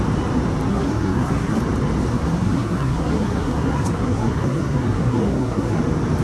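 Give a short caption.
Steady cabin noise of a jet airliner in flight, heard from a passenger seat: an even, deep rumble of engines and rushing air with no breaks.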